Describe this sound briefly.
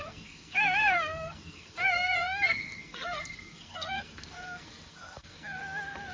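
Young puppy crying.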